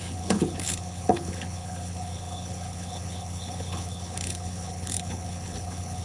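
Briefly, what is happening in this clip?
A hand ratchet clicks a few times on a bolt.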